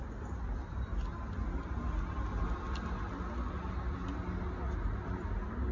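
Outdoor ambience: a steady low rumble with faint distant voices and a few light ticks.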